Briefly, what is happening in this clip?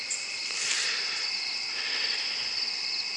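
Night chorus of crickets and other insects, a steady high trilling.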